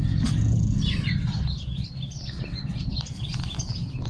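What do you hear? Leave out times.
Young white broiler chickens peeping repeatedly with high, short chirps.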